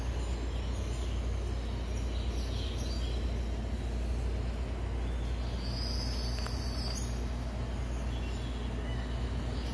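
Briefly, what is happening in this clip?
Black cat purring, a steady low rumble, while being stroked.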